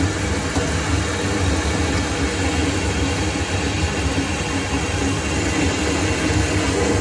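Delta Roman tub faucet running on the cold side, water rushing steadily with a low rumble, run as a leak test after a cartridge replacement.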